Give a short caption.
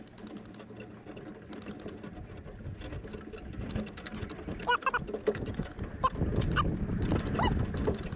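Small metal pony-driving cart and harness rattling and clicking unevenly as a miniature pony pulls it across a sand arena, with a low rumble under it.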